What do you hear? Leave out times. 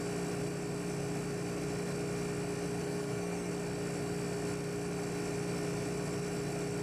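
Vintage Westinghouse 5,000 BTU window air conditioner running steadily: a constant low hum from its reciprocating R22 compressor under the even rush of air from the fan.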